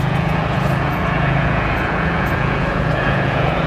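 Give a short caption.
Lockheed C-130 Hercules' four Allison T56 turboprops with four-bladed propellers running as the aircraft lands and rolls out, a steady low propeller drone over a broad rushing noise, slowly getting a little louder.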